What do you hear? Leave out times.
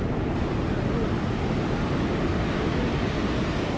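Ocean surf breaking and washing up a sandy beach, with wind buffeting the microphone.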